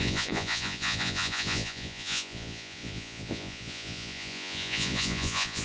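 A hand-twisted spice grinder crunching in quick repeated strokes, about three or four a second. The grinding pauses for a couple of seconds midway and starts again near the end.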